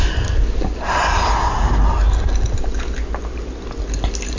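A person sipping a drink from a small cup, with soft mouth sounds.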